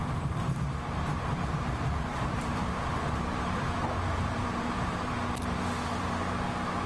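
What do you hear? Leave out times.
MBTA commuter rail train heard from inside a moving coach: a steady rumble with a constant low drone, and a few faint clicks from the wheels over the track.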